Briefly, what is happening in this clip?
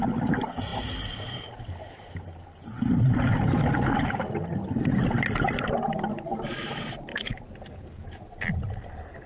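Scuba diver breathing through a regulator underwater.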